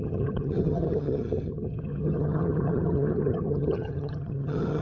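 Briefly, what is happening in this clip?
Scuba diver breathing through a regulator underwater.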